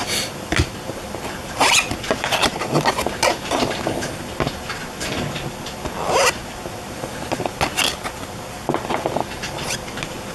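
Cardboard trading cards being shuffled in the hands, slid against one another and moved through a small stack: irregular soft swishes and sharp snaps of card stock.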